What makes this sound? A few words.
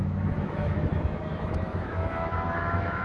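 car engine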